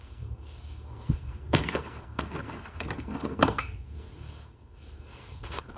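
Clatter and knocks of hands handling small objects on a workbench over a low steady hum, with the loudest knocks about five and a half seconds in, after which the sound cuts out.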